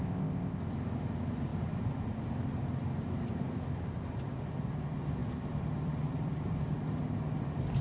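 A car driving at highway speed, heard from inside the cabin: a steady engine hum under even tyre and road noise.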